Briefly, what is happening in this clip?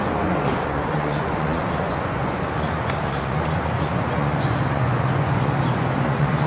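Bald eagle calling.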